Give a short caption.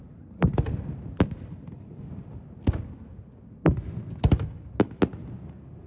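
Aerial firework shells bursting in sharp bangs, each trailing off in echo.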